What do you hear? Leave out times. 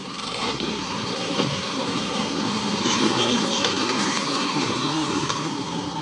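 JCB 3DX backhoe loader's four-cylinder diesel engine running hard as the loader drives and works its loaded front bucket.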